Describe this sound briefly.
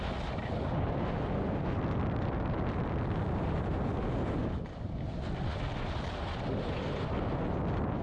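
Wind rushing over the microphone of a body-mounted camera as a skier runs downhill, mixed with the hiss and scrape of skis over groomed snow.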